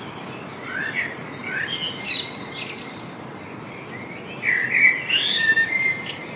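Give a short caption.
Birds chirping and singing over a steady background hiss.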